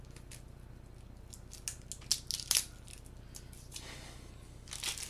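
Plastic shrink wrap being picked at and peeled off a small card-game box by hand: scattered sharp crackles, turning into a denser crinkling near the end, over a steady low hum.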